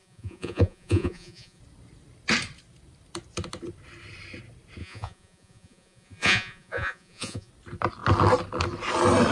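Scattered light clicks and taps of small metal watchmaker's tool parts being handled in a wooden holder, the loudest about two-thirds of the way through, followed by a short rustling scrape near the end.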